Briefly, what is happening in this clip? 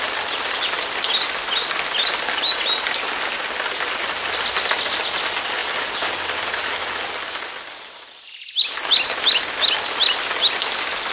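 Steady patter of rain.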